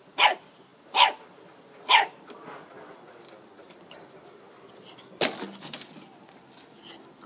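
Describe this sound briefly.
Boston Terrier puppy barking at a cat-shaped foil balloon.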